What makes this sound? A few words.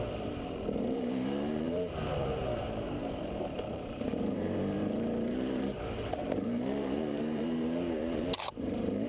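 vehicle engine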